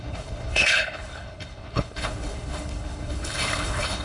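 A single sharp knock against the cooking pot about a second in, then a thick blended mixture poured from a jug into a pot of simmering tea, the pouring sound building steadily over the last couple of seconds.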